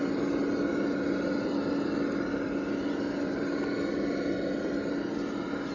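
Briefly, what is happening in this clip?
Traxxas TRX-4 Land Rover Defender RC crawler's electric motor and gearbox whining steadily as it crawls up a slope.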